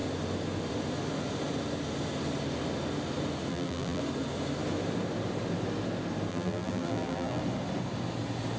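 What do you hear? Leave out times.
Fendt 936 Vario tractor's six-cylinder diesel engine running steadily under load, hooked to a Veenhuis slurry tanker.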